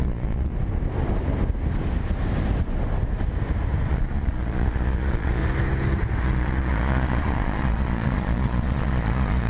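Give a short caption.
Motorcycle riding at road speed: heavy wind rush on a bike-mounted camera's microphone over the engine running.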